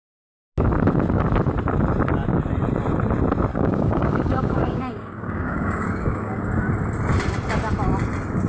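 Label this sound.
vehicle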